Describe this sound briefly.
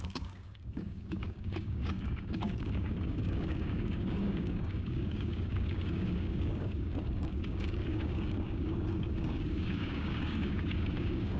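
Wind buffeting an action camera's microphone as a mountain bike rides down a dirt trail.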